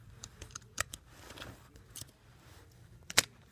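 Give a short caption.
Fingers handling a Kyocera phone's plastic casing: a scatter of sharp clicks and taps, unevenly spaced.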